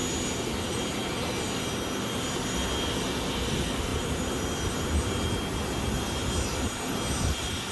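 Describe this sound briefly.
Distant business-jet turbofan engines running steadily, a continuous rush with a steady high whine.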